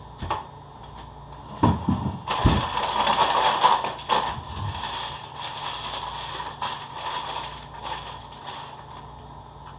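A few dull thumps about one and a half seconds in, then a McDonald's sausage muffin's paper wrapper crinkling loudly as it is unwrapped, dying down over the next few seconds.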